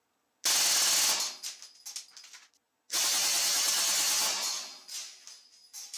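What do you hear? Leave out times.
Crosman AK1 CO2 BB rifle firing on full auto, its blowback bolt cycling fast.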